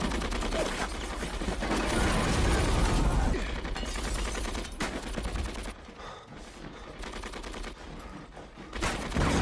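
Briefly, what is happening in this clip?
Battle-scene film soundtrack of dense, continuous gunfire, with machine-gun fire among rifle shots.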